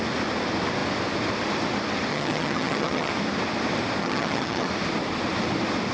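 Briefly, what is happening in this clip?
Small boat under way: a steady, loud rush of wind on the microphone and water along the hull, with the boat's motor running underneath.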